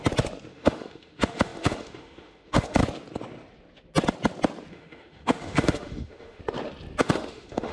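Rifle fire from several shooters: short strings of quick semi-automatic shots, two to four at a time, coming about every second.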